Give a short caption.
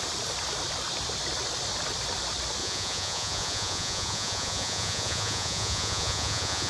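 Steady outdoor ambience: an even, unbroken hiss, strongest in the high range, of the kind made by flowing water or a chorus of insects.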